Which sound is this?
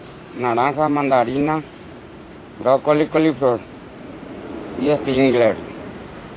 Speech > Conversation / Crowd
Vendedor de hortalizas Asuncion
Vocal sound. Street vendor offering fruits and vegetables.
south, america, paraguay, Street, field, asuncion, recording